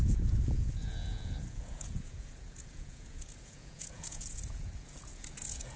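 Cattle mooing once, briefly, about a second in, over low rumbling. Scattered light clicks and jingles follow a few seconds later as the newborn calf and the calving aid are handled.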